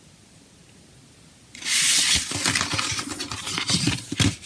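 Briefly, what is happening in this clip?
Cardboard CD digipak being unfolded and slid across a table.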